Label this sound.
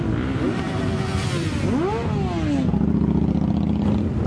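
motorcycle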